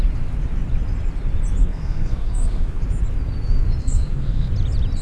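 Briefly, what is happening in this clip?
Steady low outdoor rumble with small birds chirping faintly.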